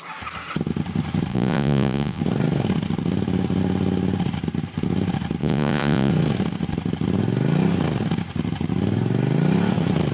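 Motorcycle engine running, its pitch rising and falling again and again as it speeds up and slows down; the sound cuts in abruptly just under half a second in.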